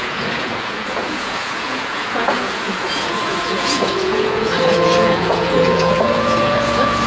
monheim, franz böhm str, st gereon, eingang + orgel
morgens vor einer trauung, versammeln der gemeinde, anspielen der orgel, ein kind
soundmap nrw:
social ambiences, topographic field recordings